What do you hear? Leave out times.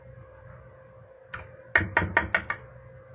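Sharp knocks of a kitchen utensil against a bowl as lumpy batter is strained through a sieve.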